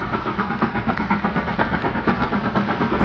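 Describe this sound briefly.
Steam train chugging toward the listener, its exhaust beats coming in a regular rhythm and growing louder.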